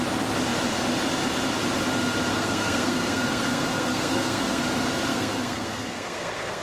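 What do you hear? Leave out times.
Large agricultural machinery working in a maize harvest: engines and drives running steadily with faint steady tones.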